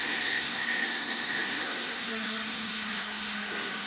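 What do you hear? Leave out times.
Okamoto OGM-820UST universal cylindrical grinder running, a steady machine hum and whine that slowly drops in pitch throughout.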